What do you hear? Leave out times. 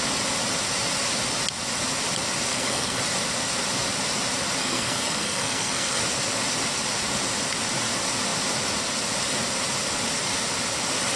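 Steady rushing of flowing river water.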